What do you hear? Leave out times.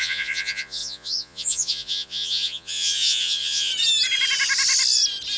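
Several winter feeder birds calling at once: pine siskins, black-capped chickadees, a white-breasted nuthatch and a blue jay. The siskins give a run of varied high twitters and wheezy rising and falling calls.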